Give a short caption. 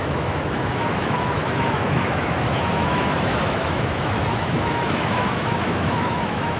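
Ocean surf breaking on a sandy beach.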